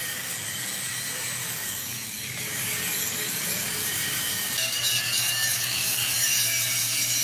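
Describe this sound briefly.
Angle grinder with an abrasive disc grinding the steel frame rail of a truck chassis.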